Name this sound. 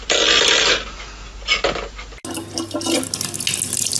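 water tap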